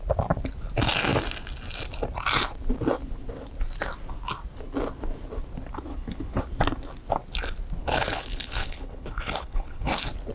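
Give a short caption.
Eating a chocolate whipped-cream croffle: crunching bites into the croissant waffle.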